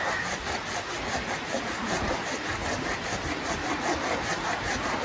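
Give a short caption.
Large knife blade scraping and shaving along a split piece of firewood in quick, continuous strokes.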